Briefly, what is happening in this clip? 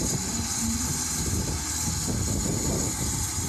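GWR 5600-class 0-6-2 tank locomotive standing in steam, letting off a steady loud hiss of escaping steam.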